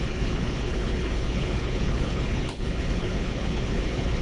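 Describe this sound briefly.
Loud, steady machinery drone with a heavy low rumble, like engine-room background noise.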